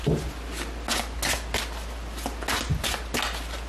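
A deck of tarot cards being shuffled by hand: a run of sharp, irregular card snaps and flicks, a few every second, over a faint low hum.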